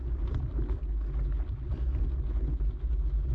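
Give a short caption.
Mountain bike rolling along a dirt trail: a steady low rumble of tyres and wind on the riding camera's microphone, with occasional sharp clicks and rattles from the bike over rough ground.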